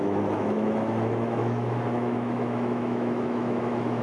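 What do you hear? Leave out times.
ATR72-500's Pratt & Whitney PW127 turboprop engines and propellers droning, heard from inside the cabin.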